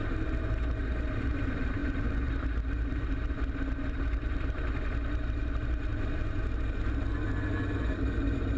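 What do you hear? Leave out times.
2013 Harley-Davidson Road King Classic's V-twin engine running steadily while riding, heard from a handlebar-mounted camera, with a deep, loud low rumble.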